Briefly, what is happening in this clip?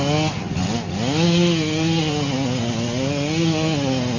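Chainsaw cutting through lake ice.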